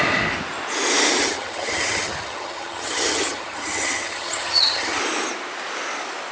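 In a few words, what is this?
breathing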